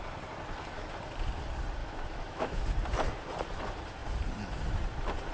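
Bajaj Pulsar motorcycle running at low speed over a rough, muddy dirt track, a steady low engine-and-road rumble. A few sharp knocks and rattles from the bike jolting over bumps come from about two and a half seconds in.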